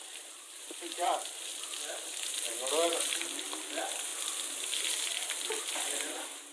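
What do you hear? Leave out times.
Steady hiss of water spray showering down onto an elephant's head and back, used to cool it.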